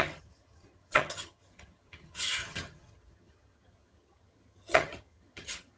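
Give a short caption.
Kitchen knife cutting eggplant on a plastic cutting board.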